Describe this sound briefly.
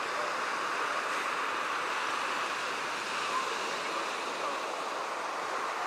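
Heavy sea surf breaking and washing up a pebbly beach: a steady, continuous rush of waves.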